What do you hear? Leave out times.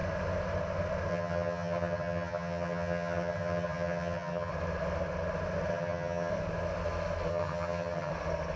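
Hovering drone's electric motors and propellers, heard from its onboard camera.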